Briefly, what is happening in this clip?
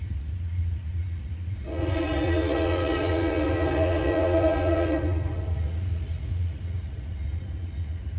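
A freight locomotive's air horn sounding for a grade crossing as the train approaches.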